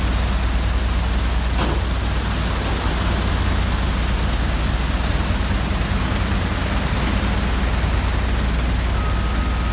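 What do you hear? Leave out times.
Drilling-mud shale shaker and its surrounding rig machinery running, a loud, steady low hum.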